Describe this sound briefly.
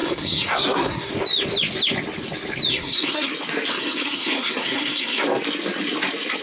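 Steady hiss of rain falling outside.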